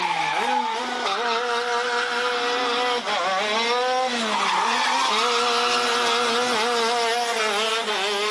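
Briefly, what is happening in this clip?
Racing kart engine running at high revs. Its pitch drops sharply a few times as it comes off the throttle and climbs back up as it accelerates again.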